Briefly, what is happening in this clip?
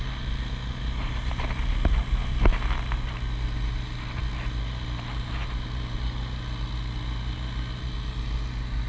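Honda Foreman 450 ATV engine running steadily while riding along a dirt trail.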